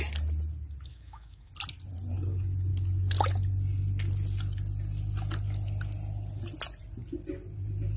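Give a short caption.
Hands squelching and slapping in wet mud, with several sharp wet smacks, over a steady low rumble.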